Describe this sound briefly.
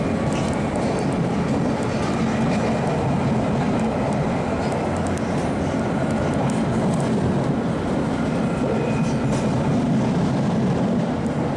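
Jubilee line tube train, 1996 stock, pulling away.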